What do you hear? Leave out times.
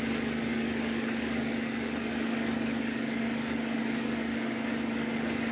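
Fishing boat's engine running steadily, a loud constant drone with a low hum.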